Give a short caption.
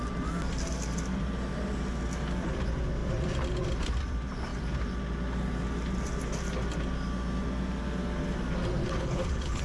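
Volvo excavator's diesel engine and hydraulics working under load, heard from inside the cab as the bucket digs into soil and stones, with occasional knocks.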